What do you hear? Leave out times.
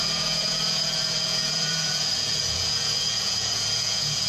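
A small battery-powered DC motor starting up and spinning a rewound washing-machine motor through a shaft coupling.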